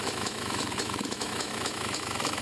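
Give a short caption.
Yamaha YZ250 single-cylinder two-stroke engine idling steadily with a ticking noise. The owner, new to two-strokes, does not know if it is normal and has heard it could be the power valve or a sign that it needs a new top end.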